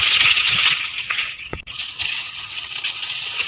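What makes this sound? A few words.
dry leaves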